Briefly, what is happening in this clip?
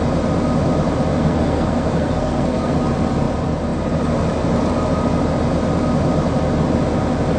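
Heavy crane diesel engines running steadily.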